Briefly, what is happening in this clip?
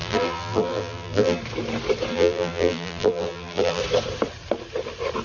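Egg frying with garlic in hot oil, a steady sizzle as it is stirred in the pan.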